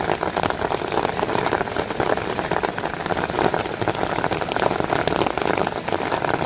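Heavy rain falling steadily, a dense stream of close drop hits. Near the end there is one brief low sound that falls in pitch.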